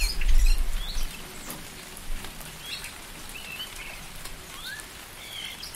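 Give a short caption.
Small songbirds chirping with scattered short calls and a few fast trills, over a faint steady hiss of light rain.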